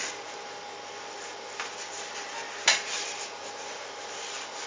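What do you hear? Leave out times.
Paper tissue rubbing over a GTX 780 graphics card's GPU chip, wiping off old thermal grease: faint, soft, repeated rubbing strokes.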